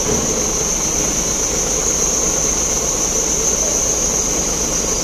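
Mobile crane's diesel engine running steadily, with a constant high insect drone over it.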